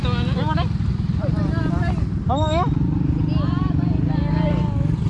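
Small motorcycle engine running steadily, heard from on board, with people's voices talking and calling over it.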